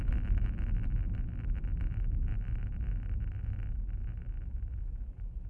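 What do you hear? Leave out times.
Road and engine noise of a moving car, picked up by a dashcam inside the cabin.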